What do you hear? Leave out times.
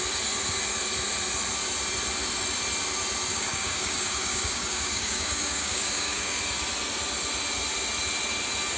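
Robot vacuum cleaner running steadily as it drives and cleans, with a few brief knocks.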